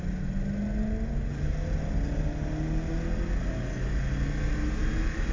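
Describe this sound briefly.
BMW E36 328is straight-six heard from inside the cabin, accelerating hard through the gears.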